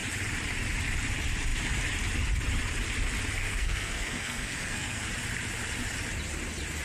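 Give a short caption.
Outdoor country ambience: birds calling over a steady high-pitched hiss.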